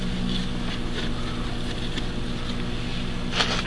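A steady low hum, with a few faint soft scrapes and ticks of fingers packing damp substrate around plant roots.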